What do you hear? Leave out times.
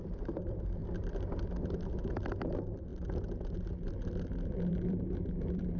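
A cyclocross bike ridden hard over rough off-road ground: a steady low rumble from the tyres and frame, with frequent clicks and knocks as it jolts over bumps.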